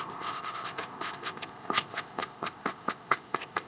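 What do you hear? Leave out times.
Hands working tape onto a cardboard toilet-paper tube.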